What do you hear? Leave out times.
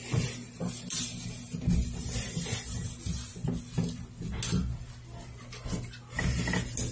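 A cloth rubbing and wiping over a stainless steel sink basin, with irregular strokes and scattered sharp clicks and taps against the metal.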